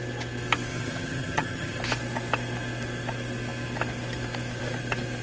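Scattered light clicks of keys being pressed on an Acu-Rite Millpwr CNC control keypad, irregularly spaced, over a steady low electrical hum.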